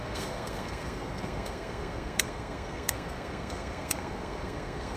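Kitchen shears snipping through a mantis shrimp's shell: a few sharp clicks spaced about a second apart, over steady background noise.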